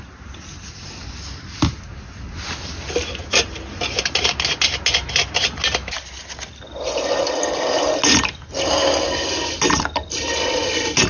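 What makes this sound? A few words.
liquid pouring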